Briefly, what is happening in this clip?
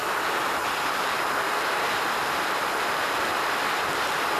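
Bixler foam RC plane in flight, heard from its onboard camera: a steady rush of air over the airframe and microphone, with the faint steady tone of its brushless electric motor.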